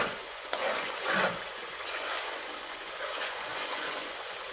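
Chicken curry masala sizzling on a high flame in an aluminium karahi as it is fried down (bhuna), its oil already separated. A ladle stirs and scrapes through it in the first second and a half, then the sizzle goes on steadily.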